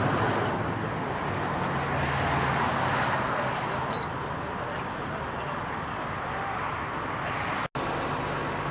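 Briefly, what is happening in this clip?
Steady freeway traffic noise with the low, even hum of an idling engine underneath.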